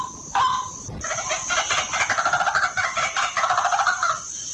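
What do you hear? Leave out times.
White-breasted waterhen calling, played as a lure call.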